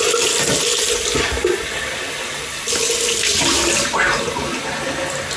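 Cold tap running into a bathroom sink as a face is rinsed after a shave, with water splashing, loudest around three and a half and four seconds in.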